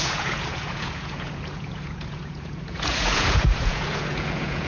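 Outdoor shoreline ambience dominated by wind buffeting the microphone, with a strong gust about two and a half seconds in; the sound changes abruptly near the end.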